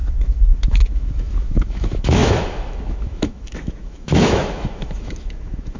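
Two sharp bangs about two seconds apart, each with a short fading tail, over light clicks and rustles of gear being handled and a low rumble.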